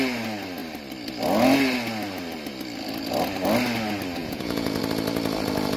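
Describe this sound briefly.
Mantis tiller's small engine running steadily.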